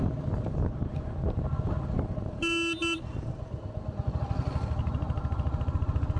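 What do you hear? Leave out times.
Royal Enfield Hunter 350's single-cylinder engine running through its stock exhaust while riding in traffic, the rumble swelling and easing with the throttle.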